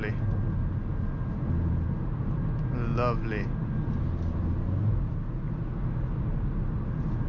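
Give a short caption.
Hyundai Kona N's turbocharged 2.0-litre four-cylinder accelerating hard from a launch-control start, heard inside the cabin.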